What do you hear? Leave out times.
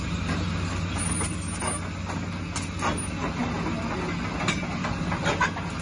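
Caterpillar hydraulic crawler excavator's diesel engine running steadily, with scattered short clanks and knocks.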